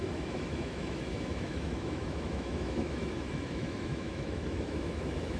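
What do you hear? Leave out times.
Passenger train hauled by an EP09 electric locomotive running along the platform.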